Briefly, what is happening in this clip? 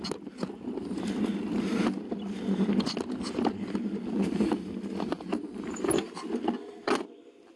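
Mountain bike riding down a dirt singletrack: tyre rumble on the dirt with the bike rattling and frequent sharp knocks as it goes over bumps.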